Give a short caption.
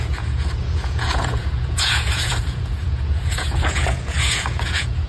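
Hardcover picture book opened and its pages turned by hand: several short papery rustles and scrapes.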